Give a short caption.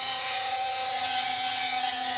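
Budget oscillating multi-tool switched on and plunge-cutting into a wooden board. It runs with a steady pitched hum.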